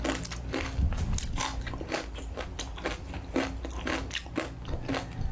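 Loud crunching and chewing of crispy deep-fried pork tail: rapid, irregular crisp crunches, several a second.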